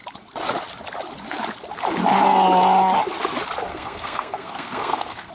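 Water splashing as a sheep is held and scrubbed in shallow river water, with one long bleat from the sheep about one and a half seconds in, lasting about a second.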